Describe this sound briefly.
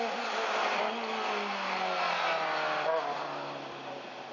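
Hillclimb race cars' engines at full throttle, one car after another. The pitch climbs through the revs and drops sharply at each gear change.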